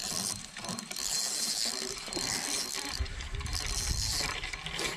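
Fishing reel being cranked, its gears whirring and clicking in spells.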